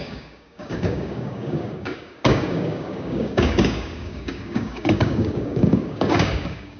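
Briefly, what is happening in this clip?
Skateboard wheels rolling on a wooden mini ramp, with repeated thuds and clacks as the board and tail hit and slide along the metal coping during back tailslide attempts.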